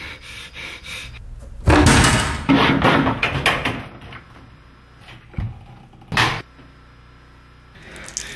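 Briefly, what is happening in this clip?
Gunfire.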